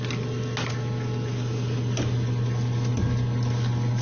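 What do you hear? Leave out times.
Steady low electrical hum from a homemade refrigerator egg incubator.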